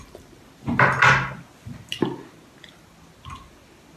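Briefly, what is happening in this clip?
Eating sounds: a metal fork clinking and scraping on a plate as spaghetti is twirled, with chewing and slurping. They come as scattered short sounds.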